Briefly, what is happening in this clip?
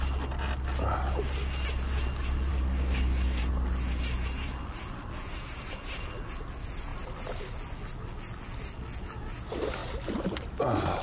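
Fishing reel being cranked.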